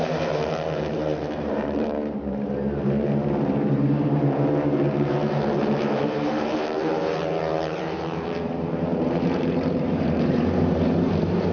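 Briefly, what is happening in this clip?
Four North American T-6 Texans flying in close formation, their 600-horsepower nine-cylinder Pratt & Whitney R-1340 radial engines and propellers running together overhead.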